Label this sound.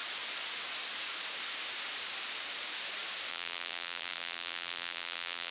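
stream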